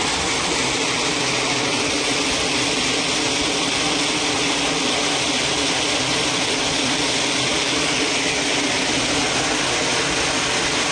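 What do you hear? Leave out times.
Machinery running: a loud, even mechanical whir and hiss with a faint hum, unchanged throughout.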